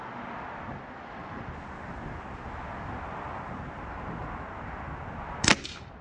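Steady outdoor background noise, then near the end a single sharp shot from an Air Arms TX200 underlever spring-piston air rifle, with a brief ring after it.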